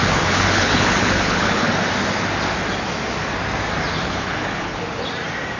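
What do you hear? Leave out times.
Street traffic noise with a low engine hum.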